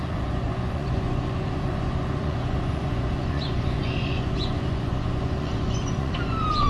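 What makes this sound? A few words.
siren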